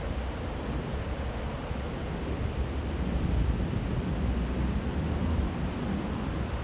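Steady wind noise on the microphone: a low rumble with an even hiss above it.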